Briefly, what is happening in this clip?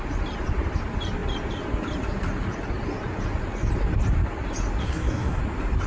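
Birds chirping.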